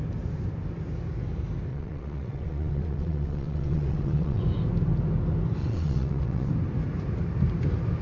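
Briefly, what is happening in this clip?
Road and engine noise heard from inside a moving car: a steady low rumble.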